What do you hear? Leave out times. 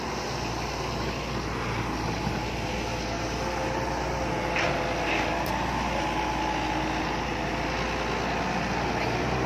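Heavy earthmoving machinery engine running steadily, its pitch drifting a little, with a few sharp metallic knocks and clanks here and there.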